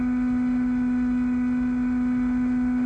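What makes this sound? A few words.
model airplane motor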